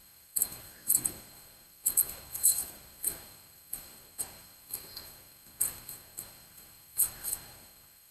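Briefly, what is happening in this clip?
Bangles on a woman's wrists clinking in short, irregular high-pitched jingles as her hands pinch and round a ball of modak dough.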